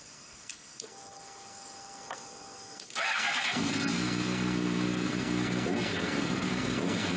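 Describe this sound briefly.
2003 Honda CBR600RR HRC inline-four motorcycle engine through an Arrow exhaust. After a few faint clicks.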